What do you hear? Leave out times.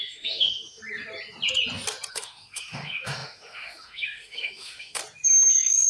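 Several small caged songbirds chirping and calling in quick, overlapping notes.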